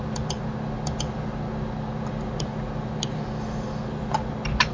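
Scattered short clicks of a computer mouse and keyboard, some in quick pairs and a louder cluster near the end, over a faint steady low hum.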